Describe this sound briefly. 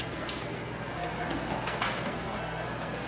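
Cafeteria lunch-line noise: trays knocking and sliding along a metal tray rail, with scattered sharp clatters over a steady low hum.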